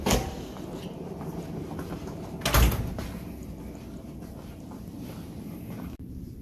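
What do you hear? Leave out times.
A door being opened and shut.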